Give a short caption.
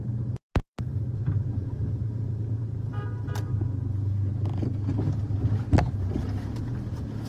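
A car engine idling nearby, a steady low hum.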